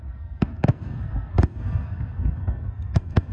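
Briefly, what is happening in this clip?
Aerial fireworks shells bursting overhead: more than a dozen sharp bangs at irregular intervals over a continuous low rumble.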